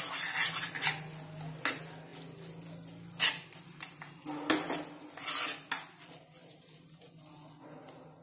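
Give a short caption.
A metal spoon scrapes and clinks against a stainless steel pan, stirring thick grated raw mango pulp.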